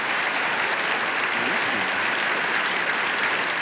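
Audience applauding: clapping starts suddenly and holds steady, easing slightly near the end.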